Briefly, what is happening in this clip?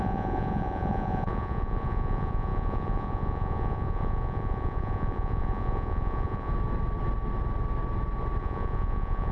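Helicopter running, heard from inside the cockpit: a steady loud rumble of rotor and engine with a high whine.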